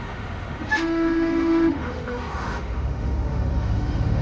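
A truck air horn sounds one loud blast of about a second, followed by a shorter, fainter blast; then the low rumble of a heavy truck's diesel engine grows louder as it passes.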